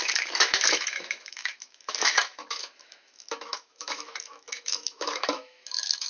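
Hard Christmas decorations clattering and clinking as they are rummaged through in a cardboard box, with a string of large bulb-shaped Christmas lights rattling together as it is lifted out. The rattles come in irregular bursts, busiest at the start and again about two and a half seconds in.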